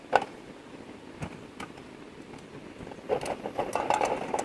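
Metal tool knocking and scraping against the inside of an antique brass bowl: a single sharp click early on, then a quick run of clicks and scraping over the last second and a half.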